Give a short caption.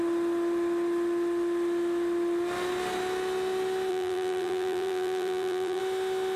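Hoover Turbopower 2 upright vacuum cleaner switched on, its motor whining up to speed, with the hose end sealed on a suction gauge.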